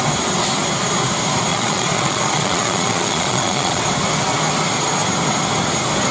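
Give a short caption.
Steady running noise of a parked ATR 72 turboprop's engine: an even rush with a high, constant whine over it, unchanging throughout.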